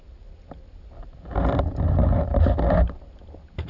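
Muffled underwater water noise picked up through a camera's waterproof housing: a low rumble with scattered clicks, and a loud rushing surge of water from about one and a half to three seconds in.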